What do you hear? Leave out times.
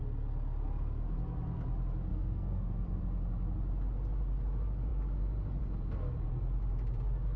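Kubota tractor engine running steadily, heard from inside the cab.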